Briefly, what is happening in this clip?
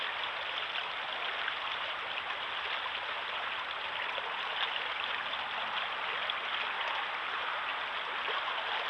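River water flowing over a stony bed: a steady rushing noise.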